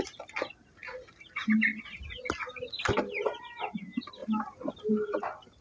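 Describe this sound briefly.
Piso heritage chicks in a brooding pen, with scattered soft peeps and small scratching sounds.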